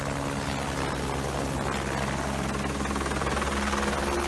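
Helicopter rotor beating and engine running steadily, growing louder as the helicopter comes close.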